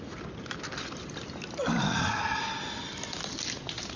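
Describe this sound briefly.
Wet squelching and dripping in waterlogged, flooded mud, with scattered small clicks.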